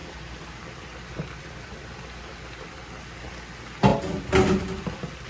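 Ground turkey, onion and mushrooms sizzling quietly in a skillet. A little over three and a half seconds in, a spatula stirs and scrapes against the pan in two loud strokes lasting about a second.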